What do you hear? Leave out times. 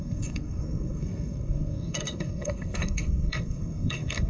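Insects trilling steadily in high-pitched tones over a low rumble.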